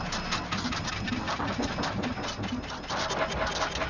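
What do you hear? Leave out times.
Shortwave radio sounds.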